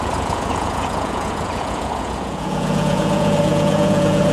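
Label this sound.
car engine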